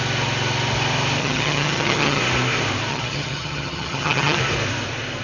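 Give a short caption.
Honda PCX 160 scooter's single-cylinder engine running and revved on the throttle, the rear wheel spinning freely with the scooter on its stand.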